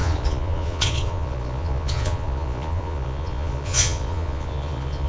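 A steel fork and a wire-mesh strainer clink and scrape against a pan as boiled noodles are lifted out of their cooking water. There are a few short, sharp metallic clinks, the loudest about four seconds in, over a steady low hum.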